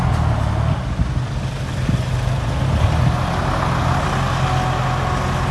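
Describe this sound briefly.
Diesel engine of a loaded dump truck running at low speed as it manoeuvres, with a steady low hum.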